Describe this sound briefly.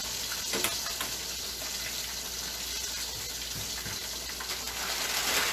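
Whole sea bass frying in hot oil in a wok: a steady sizzling hiss.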